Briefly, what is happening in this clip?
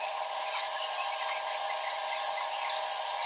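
A steady whirring hum of a small motor, holding several steady tones with a hiss above.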